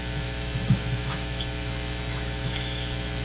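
Steady electrical mains hum in the recording, with its evenly spaced overtones, and a faint brief bump about half a second in.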